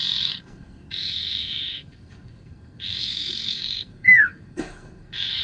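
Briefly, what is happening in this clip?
Common iora (sirtu) calling.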